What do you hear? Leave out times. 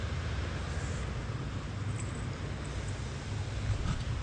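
Steady rushing of a small river's current over a shallow riffle, a broad hiss over a low rumble.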